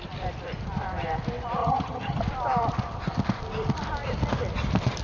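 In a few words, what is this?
horse hooves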